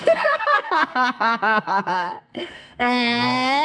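A man's voice crying out in short, rapid pulses, then a long, loud wail that rises in pitch about three seconds in: his reaction to the burn of a hot chili pepper he has just bitten.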